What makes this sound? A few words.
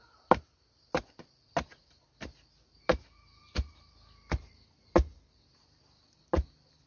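rooster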